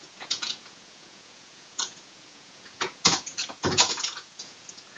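A few faint, scattered computer keyboard keystrokes, with a small cluster of them about three to four seconds in.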